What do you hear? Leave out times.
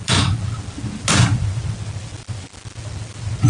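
Plastic K'nex model helicopter rotor struck by hand to spin it: four sharp plastic clacks.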